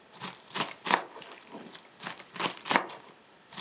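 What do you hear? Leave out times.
Kitchen knife shredding cabbage on a wooden cutting board.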